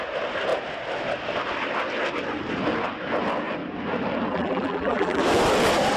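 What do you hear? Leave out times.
Jet engine noise of a USAF Thunderbirds F-16 fighter in display flight.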